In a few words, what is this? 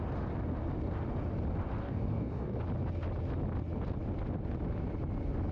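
motorcycle engine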